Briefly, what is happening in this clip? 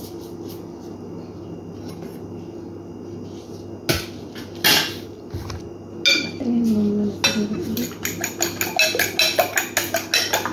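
Kitchen utensils clinking against dishes, over a steady low hum.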